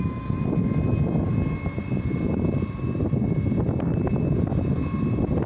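DaDee Mantis garbage truck's engine running loud and steady, with a thin steady whine over it and a short hiss near the end.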